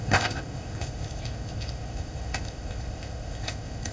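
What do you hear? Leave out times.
Scattered metal clicks and clinks of a drill chuck and screw being fitted by hand onto an air-style cut-off tool's arbor.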